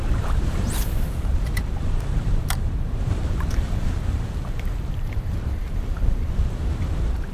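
Strong wind buffeting the camera microphone: a steady low rumble, with a few brief clicks scattered through it.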